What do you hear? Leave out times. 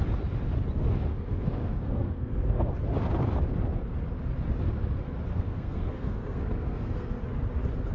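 Steady wind noise on the microphone of an electric unicycle riding a dirt track at about 20–27 km/h, with a low rumble from rolling over the ground.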